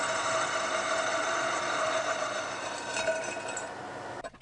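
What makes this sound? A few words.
drill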